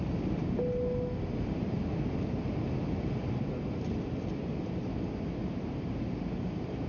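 Airbus A321 jet engines on approach to land, a steady low rumble.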